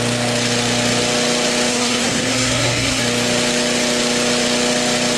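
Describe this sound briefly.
Petrol-engine balloon inflator fan running steadily, blowing cold air into a hot-air balloon envelope during cold inflation.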